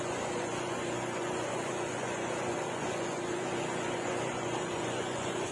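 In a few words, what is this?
spray gun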